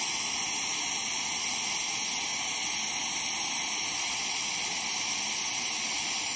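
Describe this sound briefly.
Steady hiss of a smoke-evacuator suction unit running without a break.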